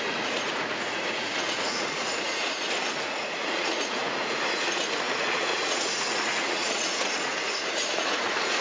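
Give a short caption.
Freight cars of a Florida East Coast Railway intermodal train rolling steadily past: wheels clatter over rail joints, and flanges squeal in wavering high tones.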